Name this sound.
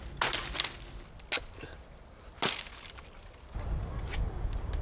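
impacts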